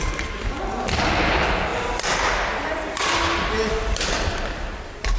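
Badminton rally: rackets strike a shuttlecock five times, about once a second, and each crisp hit rings on in the gym's echo. There are low thuds underneath, with a heavy one near the end.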